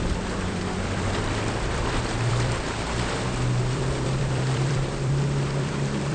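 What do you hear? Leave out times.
A car driving through deep floodwater on a road: a steady rush and splash of water thrown up around the wheels. Underneath is a low drone that steps up and down in pitch a few times.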